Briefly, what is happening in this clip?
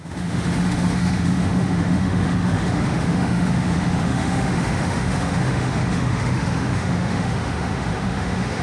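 Steady, loud motor-vehicle noise with a constant low hum, and indistinct voices mixed in.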